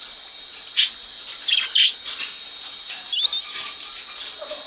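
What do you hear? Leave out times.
Rainbow lorikeet giving short, sharp screeching calls at irregular intervals.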